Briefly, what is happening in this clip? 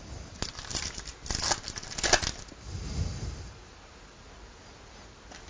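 Foil wrapper of a trading card pack being torn open and crinkled by hand.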